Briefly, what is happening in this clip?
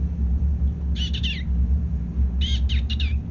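King penguin chick calling in short, high whistling peeps with bending pitch.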